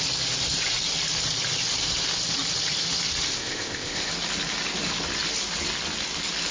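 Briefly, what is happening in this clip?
Turmeric-marinated chicken pieces frying in hot oil in an aluminium wok: a steady sizzle, with scattered clicks and clinks of a knife and a metal spoon.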